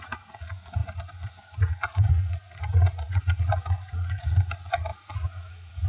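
Typing on a computer keyboard: faint, irregular key clicks, with a cluster of them in the middle, over a low steady hum.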